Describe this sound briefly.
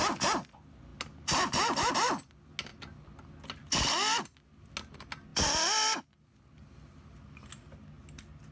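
Cordless impact driver working out the cylinder head bolts of a Briggs & Stratton 4.5 hp vertical-shaft engine.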